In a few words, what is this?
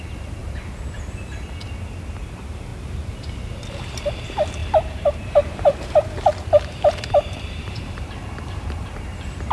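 wild turkey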